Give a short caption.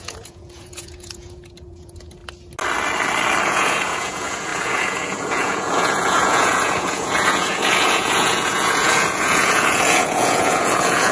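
Aerosol can of expanding spray-foam filler hissing as foam is sprayed through its straw into the gaps between logs.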